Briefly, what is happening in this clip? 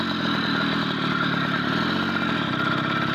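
The nearly new 1 hp two-stroke D4 engine of a 1958 LVZ V-902 motorized bicycle running under way as it is ridden, a steady buzzing whose pitch drifts a little with speed.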